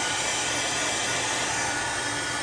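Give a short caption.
Small handheld electric dryer blowing steadily, a constant whir and hiss whose tone shifts slightly as it is moved, drying wet chalk ink on a fabric banner.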